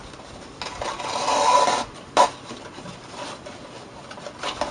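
Ruffled ribbon pulled through punched holes in a cardstock petal cone: a rasping slide of about a second, then a sharp tap and lighter paper rustling, cutting off abruptly near the end.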